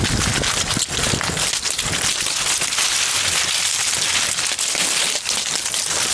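Dry fallen leaves rustling and crackling steadily, a crisp crunching hiss, cutting out briefly near the end.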